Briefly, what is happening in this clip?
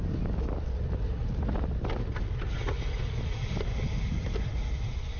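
Wind buffeting the microphone of a cyclocross racer's camera while riding at race pace, a steady low rumble with scattered clicks and rattles from the bike over rough ground.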